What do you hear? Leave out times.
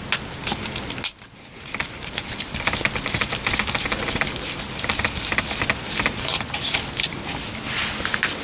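Scattered light clicks and taps of a plastic RC crawler chassis being handled and turned over on a tabletop while its small screws are worked with a hex driver.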